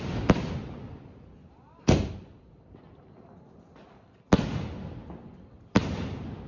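Aerial shells from a 24-shot fireworks cake bursting overhead: about six sharp bangs a second or two apart, each dying away over a second or so.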